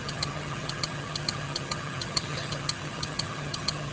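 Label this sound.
computer mouse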